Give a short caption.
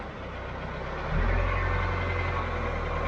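Wheel loader's engine running steadily.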